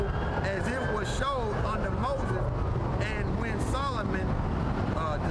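A man's voice talking, over a steady low rumble of wind on the microphone and street traffic.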